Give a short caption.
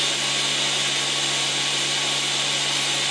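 Ninja 4-in-1 blender running its automatic Auto-iQ Extract program on a full 72 oz pitcher of vegetables, kale, ice and water. The motor starts, runs briefly, winds down with a falling pitch and stops.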